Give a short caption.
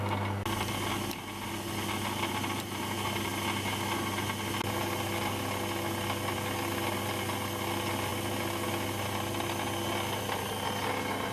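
HBM 250x550 Profi Vario bench lathe running with its spindle at around 1,600 rpm: a steady motor and gear whine over a low hum.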